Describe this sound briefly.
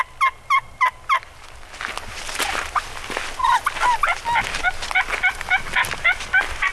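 Turkey calls.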